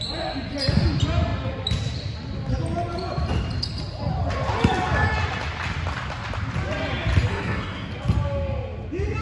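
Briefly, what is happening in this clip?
A basketball bouncing on a hardwood gym floor during play, with sneakers squeaking now and then, all echoing in a large gym.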